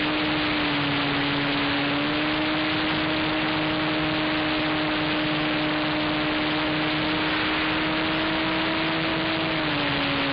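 In-flight onboard sound of an E-flite Beaver RC model plane: its electric motor and propeller hum at a steady pitch, with heavy wind rush on the wing-mounted microphone. The pitch dips slightly about half a second in, rises a little, and drops near the end.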